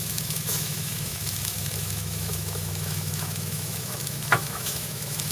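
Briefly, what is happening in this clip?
Chicken pieces sizzling on a grill grate over an open fire.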